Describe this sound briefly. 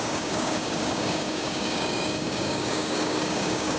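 Bixler RC plane in flight heard from its onboard camera: a loud, steady rush of wind over the microphone mixed with the electric motor and propeller, with a faint whine on top.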